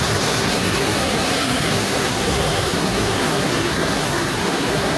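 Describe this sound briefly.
Waterfall and river water rushing steadily.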